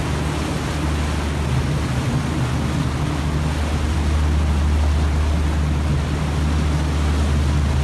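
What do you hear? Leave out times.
A sightseeing boat's engine rumbling steadily as it cruises, with its wake churning and hissing behind the stern. Wind buffets the microphone, making the low rumble swell and dip.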